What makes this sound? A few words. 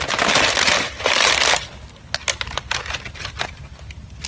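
dry leaves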